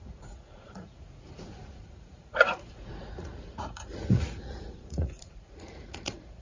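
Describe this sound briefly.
Small plastic model train parts being handled on a wooden tabletop: faint, irregular clicks and taps.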